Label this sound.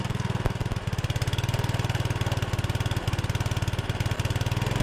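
lawnmower engine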